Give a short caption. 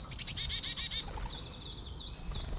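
A songbird singing long runs of rapid, repeated high notes, pausing briefly between runs.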